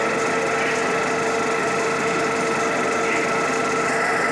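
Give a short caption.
Engine lathe running with its chuck spinning: a steady mechanical hum and gear whine.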